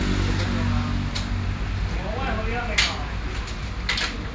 Beitou, Taipei - Motorcycle repair shop